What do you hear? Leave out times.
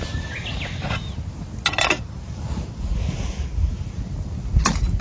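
Wood fire of burning logs crackling, with scattered sharp pops at irregular intervals.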